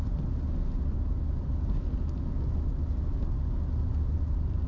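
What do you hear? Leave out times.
Car driving at highway speed on a wet road, heard from inside the cabin: a steady low rumble of engine and tyre noise.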